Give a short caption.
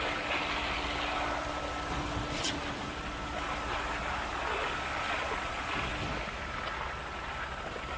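Concrete pump truck running while concrete is pumped through the hose into a footing trench: a steady engine and pump noise with a constant hum.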